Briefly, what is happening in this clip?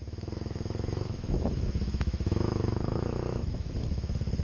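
KTM Duke 125's single-cylinder four-stroke engine running as the motorcycle rides in traffic.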